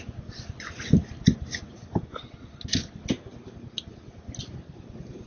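Small, scattered water splashes from a sturgeon rolling at the surface beside a kayak, mixed with light clicks and knocks. There are a few dull thumps, the loudest just before the end.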